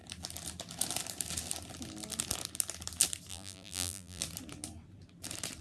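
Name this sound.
plastic packaging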